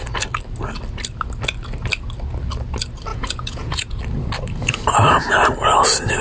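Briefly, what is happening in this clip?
Gum being chewed close to the microphone: a steady run of small wet clicks and smacks.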